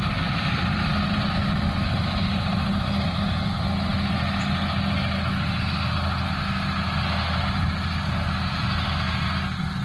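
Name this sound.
tractor engine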